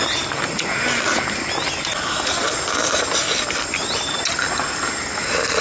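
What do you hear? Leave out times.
Slurping and eating noodle soup from bowls with chopsticks, in soft bursts, with a few sharp clicks of chopsticks or tableware.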